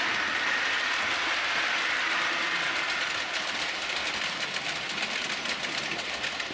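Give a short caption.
Model railway train, a steam locomotive hauling coaches, running along the layout track with a steady rattle of wheels and motor.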